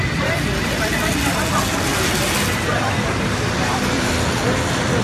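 City street ambience heard from a rooftop: a steady hum of traffic with scattered distant voices and calls.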